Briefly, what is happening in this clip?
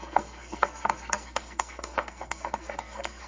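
A stirrer scraping and clicking against a ceramic bowl as it mixes a thick glue slime.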